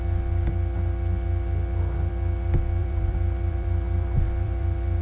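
Steady electrical mains hum and buzz picked up by the recording microphone, made of several steady tones, a sign of the poor microphone condition. Three short faint clicks break through it.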